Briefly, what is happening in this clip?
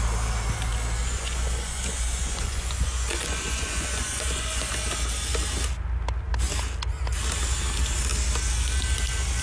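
Small electric motor and gears of an RC off-road car whining as it drives through wet mud, with creaks and splashing.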